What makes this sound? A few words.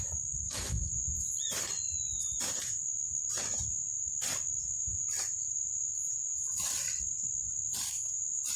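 hoe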